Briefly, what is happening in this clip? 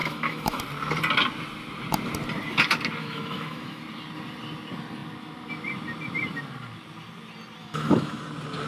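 JCB 3DX backhoe loader's diesel engine running steadily under load as it digs and swings its bucket, with occasional sharp knocks from the bucket and sand.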